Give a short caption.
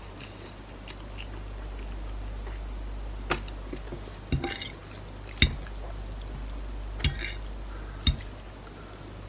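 A person chewing a mouthful of instant ramen noodles, with a metal fork clicking sharply against the bowl about half a dozen times.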